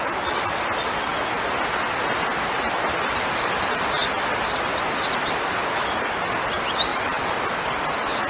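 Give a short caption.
High, thin calls of long-tailed tits: many short notes in quick runs, some sliding downward, over a steady background hiss.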